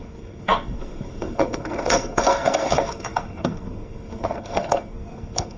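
Metal collectible card tin and its plastic insert being handled: scattered light clicks, taps and plastic clatter, with a louder cluster near the end.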